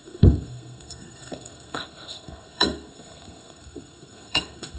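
A spoon knocks and clinks against a mixing bowl of slime as it is stirred. The first knock, about half a second in, is the loudest and heaviest; two sharper clinks follow, with faint small clicks between.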